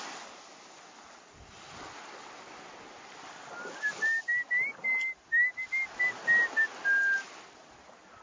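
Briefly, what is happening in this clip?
A person whistling a tune in four phrases of quick, short notes, over the wash of small waves breaking on a sandy shore.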